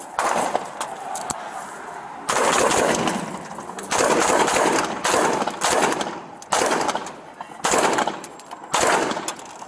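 Close gunfire from an AR-style patrol rifle: about seven loud shots, spaced a second or two apart, each trailing off in a long echo.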